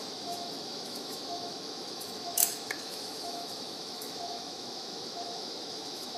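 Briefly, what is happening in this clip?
Operating-room sounds under a steady hiss.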